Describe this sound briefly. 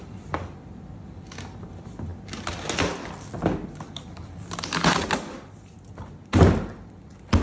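Epoxy-and-wood panel being pried loose and peeled off a plastic pour board.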